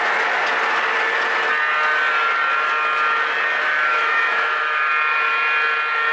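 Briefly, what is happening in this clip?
O gauge model train running on the layout: a steady rolling rumble over a constant hum.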